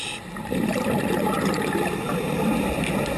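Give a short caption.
Scuba diver breathing through a regulator underwater.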